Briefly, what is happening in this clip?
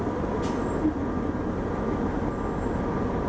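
Cabin sound of a 2000 New Flyer D60LF articulated diesel bus riding along: steady engine and road rumble.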